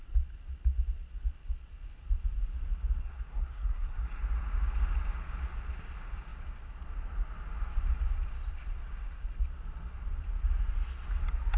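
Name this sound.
wind, snowboard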